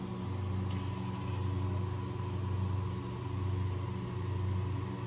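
Steady low machinery hum with a buzzy edge, unchanging throughout, with a faint brief rustle about half a second in.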